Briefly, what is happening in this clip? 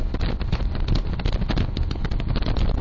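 A Hallett 270 boat's 500 hp engine running steadily at speed on a 26-pitch propeller, loud and constant, with wind buffeting the microphone.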